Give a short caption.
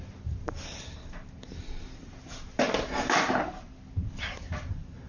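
Scattered light knocks and clicks of work in an opened ceiling.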